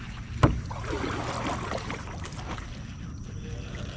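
Canoe paddle working the water to back the boat up, a low steady wash of water, with one sharp knock on the hull about two-thirds of a second in.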